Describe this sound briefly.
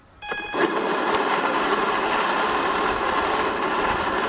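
A small boat motor whirring steadily with water rushing past.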